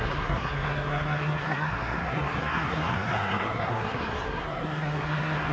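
Steady road traffic noise with a low engine drone.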